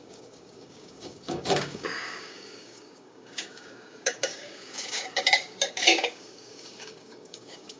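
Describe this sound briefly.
White PVC drain fittings knocking and clicking as gloved hands handle them and push them together in a dry fit, in irregular clusters of sharp plastic clatter with quieter rubbing between.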